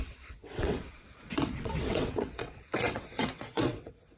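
Irregular clicks, knocks and rattles of a small camera tripod being handled and set up, with the phone being fitted to it. The sharpest knocks come about three seconds in and again just before four seconds.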